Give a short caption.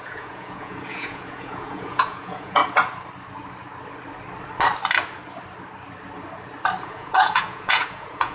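Metal fork and spoon clinking and scraping against a plastic bowl and plate in irregular sharp taps as eggs and chopped ingredients go into the bowl.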